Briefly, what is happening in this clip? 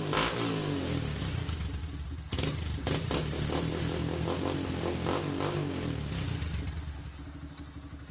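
Honda Grom's single-cylinder four-stroke engine running through a Yoshimura exhaust with the baffle fitted. It idles, gives a few separate throttle blips.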